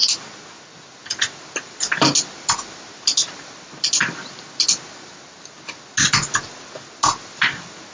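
Computer mouse clicking, with scattered, irregular clicks, some in quick pairs, as menus and a dialog are worked.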